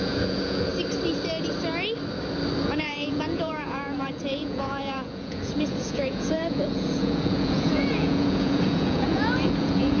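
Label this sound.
tram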